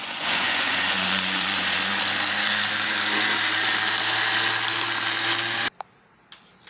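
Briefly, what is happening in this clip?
Electric blender (kitchen grinder) running, blending ice cubes with strawberries and milk.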